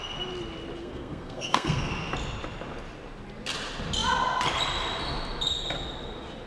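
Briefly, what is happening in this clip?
Badminton rally sounds in a large echoing hall: racquets striking the shuttlecock in sharp knocks, with short high squeaks of shoes on the wooden court floor in between.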